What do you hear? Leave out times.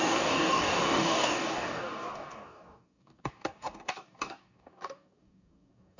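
Food processor motor running steadily as its blade chops raw vegetables.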